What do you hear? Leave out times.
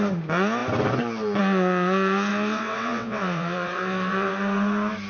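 Rally car engines run hard on a special stage, their note climbing and dropping again and again through acceleration, gear changes and lifts for corners.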